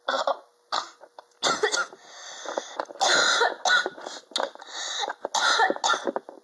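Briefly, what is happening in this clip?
A child's put-on, exaggerated coughing fit: a long run of coughs of uneven length with short breaks between them, acted for a toy character.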